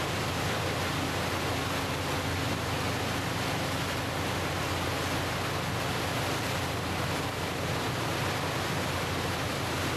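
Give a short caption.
Steady rush of wind and water from a passenger boat moving through choppy water, with a low, steady engine hum underneath.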